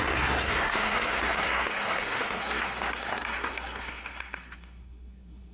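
Audience applause: dense clapping that dies away over about five seconds, leaving a low hum before the sound cuts off.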